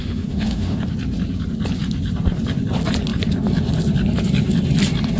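A dog panting steadily as it trots close by, with light crackles of footsteps on dry leaf litter.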